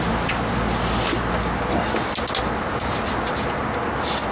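Two faint, sharp clicks about two and a half seconds in, with a few lighter ticks, as a freeze-plug repair plate is handled into place against the back of the engine block. A low, steady hum runs underneath.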